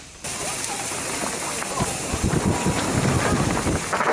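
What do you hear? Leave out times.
Mountain bike tyres rolling fast over a loose gravel and dirt downhill trail, with rattles and crackles from the stones and the bike. The sound swells as riders come closer.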